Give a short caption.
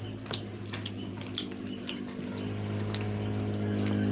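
A motor vehicle's engine hums steadily, growing louder as it approaches. Scattered small clicks and taps of tableware come from the meal.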